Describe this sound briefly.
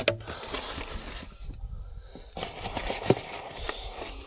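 Rummaging through belongings: things scraped, rustled and shifted about, with a few sharp knocks.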